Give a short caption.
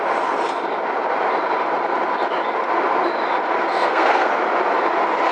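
Steady road and tyre noise with engine hum inside a moving car's cabin.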